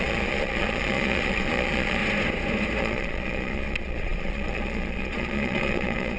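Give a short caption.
Vintage dirt-track stock car's engine running hard at racing speed, heard loud from inside the cockpit.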